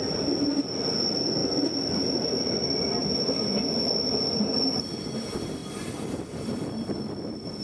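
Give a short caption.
Rhaetian Railway Bernina line train running, heard from a carriage window, with a steady rumble of the wheels on the track.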